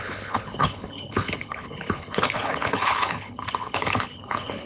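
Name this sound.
wiring handling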